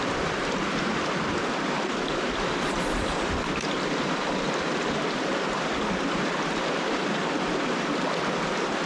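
Steady rushing of a mountain trout stream, with a single sharp click about three and a half seconds in.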